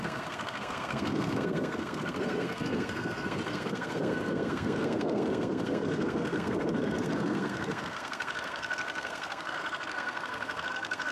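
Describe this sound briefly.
Two-wheel walking tractor's single-cylinder diesel engine running steadily as it pulls its cage wheels through a flooded rice paddy, with a steady high engine tone.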